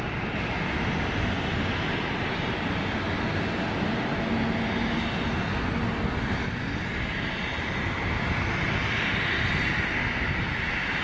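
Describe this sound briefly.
Boeing 767 twin-engine jet airliner on landing approach, its engines loud as it passes low overhead.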